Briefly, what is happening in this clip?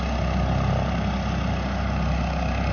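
Airbus H145 helicopter running on the ground with its main rotor turning. The twin turboshaft engines give a steady high whine over the rotor and engine noise, with no change in power.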